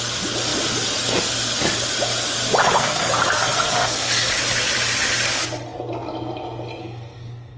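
Kitchen sink tap running, water splashing over hands being washed, then shut off abruptly about five and a half seconds in.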